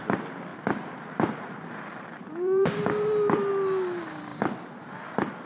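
Aerial fireworks shells bursting in a display, about eight sharp bangs spaced half a second to a second apart. Near the middle, a long drawn-out tone rises, holds and sags slightly.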